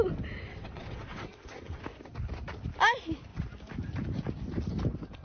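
Footsteps and ball kicks crunching on a dry dirt field, many short scuffs and taps, with one short high-pitched shout about three seconds in.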